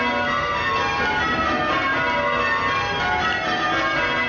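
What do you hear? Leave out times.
A ring of eight church bells (tenor about 7 cwt, in B) change ringing: rows of bell strikes running down in pitch, one after another without a break, heard from the ringing chamber.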